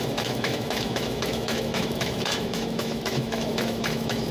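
A deck of tarot cards being shuffled by hand: a quick, irregular run of light card clicks and flaps, with one sharper snap about two and a half seconds in.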